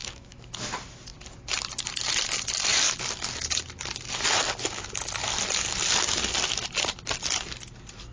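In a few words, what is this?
card packaging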